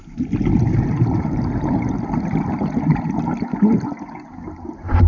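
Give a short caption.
Scuba diver's regulator exhaling underwater.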